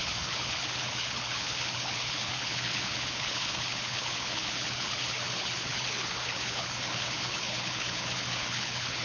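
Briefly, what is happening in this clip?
Water of a man-made stone waterfall fountain splashing down over stacked rock blocks, a steady even splashing that does not change.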